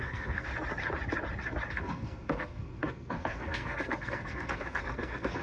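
A metal utensil stirring thick ketchup-and-brown-sugar glaze in a bowl: irregular scraping and small clicks against the bowl, with a couple of sharper knocks about two and a half and three seconds in.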